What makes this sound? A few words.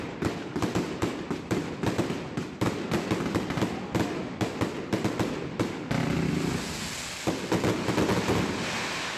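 firework cake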